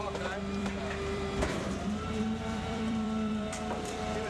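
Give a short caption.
Gasoline-powered GMC C7500 rear-loader garbage truck running its Pak-Mor hydraulic packer through a compaction cycle: a steady engine and hydraulic drone that shifts pitch several times as the blade sweeps and packs.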